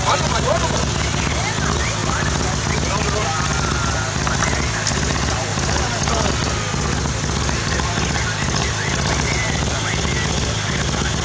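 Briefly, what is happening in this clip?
Onlookers talking indistinctly over a steady low rumble.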